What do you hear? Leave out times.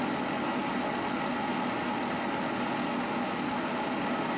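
Quartz tower space heater running: a steady, unchanging hum and hiss with a few faint held tones.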